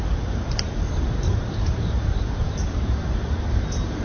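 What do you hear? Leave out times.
Outdoor ambience: a steady low rumble of wind on the microphone.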